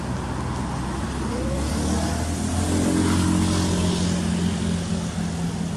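Engine of a passing motor vehicle, a steady low hum that rises in pitch and grows louder to a peak about halfway through, then eases off.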